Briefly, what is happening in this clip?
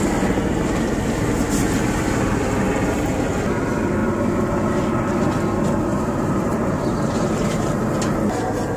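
Steady drone of an engine running.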